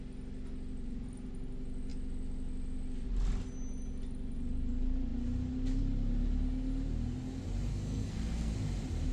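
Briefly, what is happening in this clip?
Stagecoach London double-decker bus engine heard from the upper deck.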